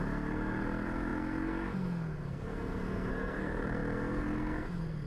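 Small two-cylinder motorcycle engine accelerating under the rider. Its pitch climbs, drops at a gear change about two seconds in, climbs again and drops at another upshift near the end.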